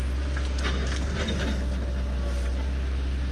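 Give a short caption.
Diesel engine and hydraulics of a boom-equipped forestry machine, heard from inside its cab: a steady, loud engine drone with hydraulic whines that shift in pitch as the boom works, and scattered knocks.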